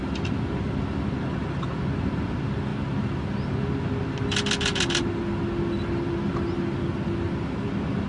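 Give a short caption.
A steady low rumble with a few held humming tones that shift in pitch now and then.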